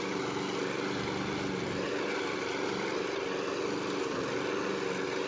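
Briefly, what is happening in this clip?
Walk-behind rotary lawn mower's small gasoline engine running steadily at a constant speed while mowing grass.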